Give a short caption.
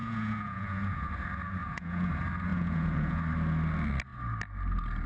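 Turbocharged Polaris Dragon two-stroke snowmobile engine running under load.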